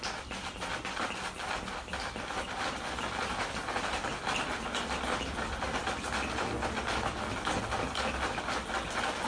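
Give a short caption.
Water pouring from a glass bottle into a plastic bag onto a dry block of compressed potting substrate, to hydrate it: a continuous splashing patter with crackly ticks.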